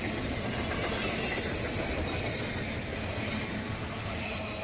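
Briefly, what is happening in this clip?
Double-stack intermodal well cars of a freight train rolling past close by: a steady loud rumble and rattle of steel wheels on the rail, with faint squealing from the wheels.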